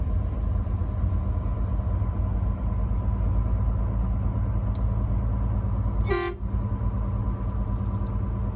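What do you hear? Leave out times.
Truck engine and road noise heard inside the cab while driving, a steady low rumble with a constant drone.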